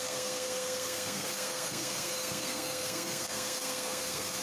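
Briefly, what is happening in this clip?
Vacuum cleaner running steadily, a constant whine over the rush of air through its hose as the nozzle is worked along a window's metal grille.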